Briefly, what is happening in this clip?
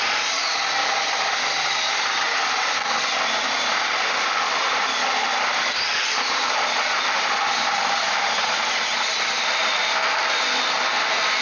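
Large Makita angle grinder with an abrasive cut-off disc cutting through a steel plate.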